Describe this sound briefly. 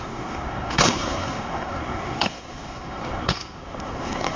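Cold Steel Axe Gang hatchet chopping into a fallen branch: a series of sharp, separate chops at irregular intervals.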